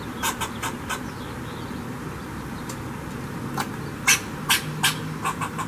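Fox squirrel scolding with a series of short, sharp alarm barks. There is a quick run of calls soon after the start and a louder run past the middle.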